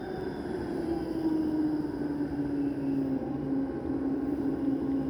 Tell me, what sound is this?
Soundscapes > Urban
voice 17-11-2025 1 tram
What: Tram passing by sound Where: in Hervanta, Tampere on a cloudy day Recording device: samsung s24 ultra Purpose: School project
Tram, Rattikka